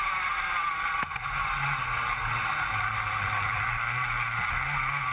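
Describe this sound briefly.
Rotax Max 125cc two-stroke kart engine heard onboard, revving up and down lap after lap: its pitch climbs on the straights and drops off into the corners.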